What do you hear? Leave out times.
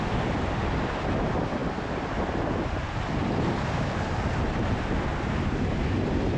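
Choppy sea surf washing and breaking close by, with wind buffeting the microphone.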